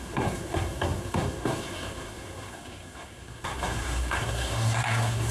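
Small wire whisk clicking against the sides of a plastic bowl as it beats chocolate cake batter, about three light clicks a second, fading out about halfway through. A low steady hum comes in near the end.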